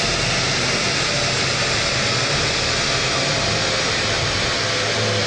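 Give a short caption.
Cupra Leon ST 290's turbocharged 2.0-litre four-cylinder, with a modified stock exhaust and an aftermarket VWR intake, pulling at full load on a rolling-road dyno.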